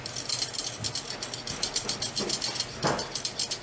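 A rapid, irregular run of small mechanical clicks and ticks, with a louder knock about a second in and another just after three seconds, over a steady low hum.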